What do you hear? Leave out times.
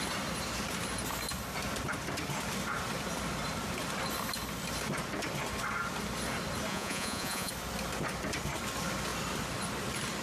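Industrial pallet-conveyor machine running: a steady mechanical din with frequent irregular metallic clicks and clanks.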